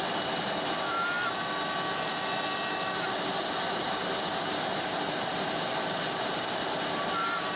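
CNC wood lathe running, its cutter machining a turned wooden blank: a steady, dense whirring noise with no breaks.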